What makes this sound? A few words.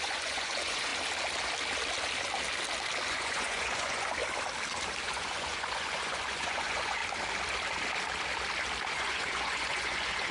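stream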